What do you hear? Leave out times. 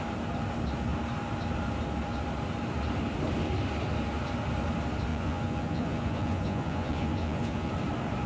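Inside the cabin of a coach bus travelling at highway speed: a steady drone of engine and road noise, with a few constant hums running through it.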